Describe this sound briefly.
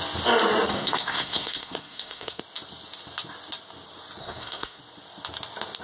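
Cooking oil heating in a metal kadhai with faint crackles.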